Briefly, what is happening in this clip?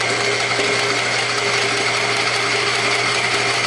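Rikon band saw running with a steady hum while a wooden board is fed slowly into its blade for a short cut.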